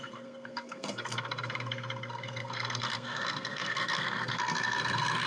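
HO scale model train running on the layout track, its small electric motor whirring and wheels rattling on the rails, getting steadily louder as it approaches.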